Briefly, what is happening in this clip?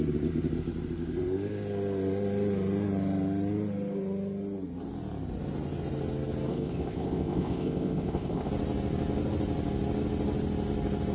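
Superbike race engines in a pit lane, one clip after another.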